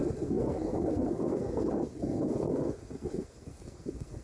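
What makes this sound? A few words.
voice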